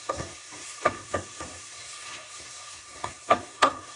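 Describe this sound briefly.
A wooden spoon stirring diced carrots, onions and bacon in butter in a stainless steel pot, over a steady gentle sizzle as the vegetables sweat. About half a dozen sharp knocks of the spoon against the pot come through.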